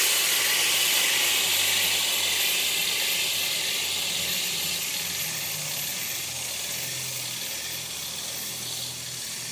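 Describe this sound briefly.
Radio-controlled Tiger tank model: a steady hum while it stands.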